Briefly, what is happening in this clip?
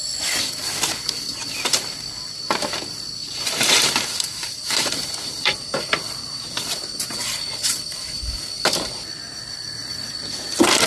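Dry bamboo poles knocking and clattering as an old bamboo fence is pulled apart and the poles are handled.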